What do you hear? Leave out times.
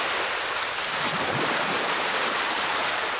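Ocean surf.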